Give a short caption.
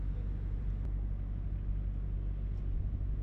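A large vehicle engine idling with a steady low hum, with voices talking in the background.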